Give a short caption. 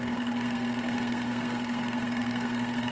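Sears 'Tower' home-movie projector running steadily, its motor and film transport giving a constant mechanical hum with an unchanging drone.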